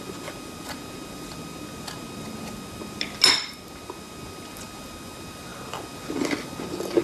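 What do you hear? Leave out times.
Close-miked eating and food-handling sounds: scattered sharp clicks and taps.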